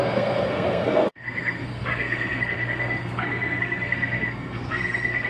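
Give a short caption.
Taipei Metro train heard from inside the car.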